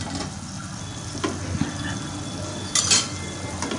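Thin masala gravy, just loosened with water, sizzling gently in a steel frying pan, with a few light metallic clinks of the steel spatula against the pan, the loudest about three seconds in.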